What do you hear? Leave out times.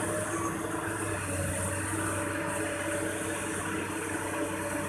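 Diesel engine of an L&T Komatsu long-reach hydraulic excavator running steadily under load while the bucket digs into the soil, a continuous low hum.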